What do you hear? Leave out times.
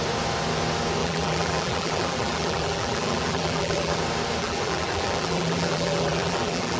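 Steady mechanical hum over an even hiss, with several constant tones, one low and a group higher up, holding level throughout.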